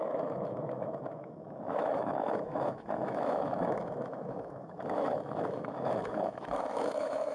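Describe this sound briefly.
Skateboard wheels rolling on concrete.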